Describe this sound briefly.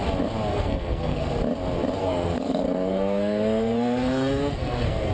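Yamaha YZ125 two-stroke single-cylinder engine heard from on the bike, revving and running through the gears on the road.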